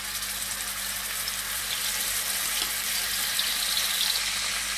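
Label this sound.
frying food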